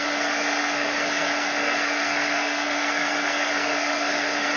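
Small handheld heat tool blowing steadily, an even rush of air with a constant hum, held over a chalk-paste sign to dry it.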